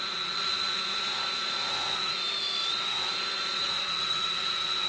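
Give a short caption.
X550 quadcopter's motors and propellers heard over its FPV video downlink: a loud, steady high whine over hiss, its pitch wavering slightly a couple of times.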